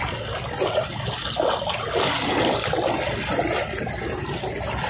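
Small waves of a calm sea lapping and trickling among shoreline rocks.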